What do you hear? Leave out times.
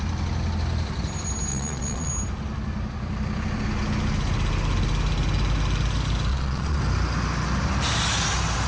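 Coach engine running, heard from inside the cabin as a steady low drone.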